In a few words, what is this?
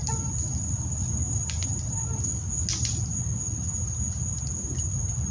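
campfire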